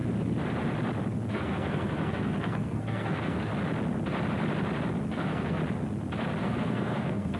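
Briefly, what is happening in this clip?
Rapid, continuous machine-gun and cannon fire from attacking aircraft over the steady drone of their engines.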